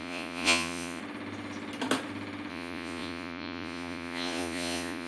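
Sago pearls boiling in an aluminium pot, a steady fast bubbling, with two sharp knocks of a steel ladle against the pot, the first and loudest under a second in, the second about two seconds in.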